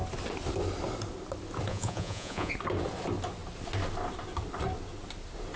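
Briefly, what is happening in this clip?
Handling sounds of a rubber washing machine door seal being worked by hand onto the rim of the tub.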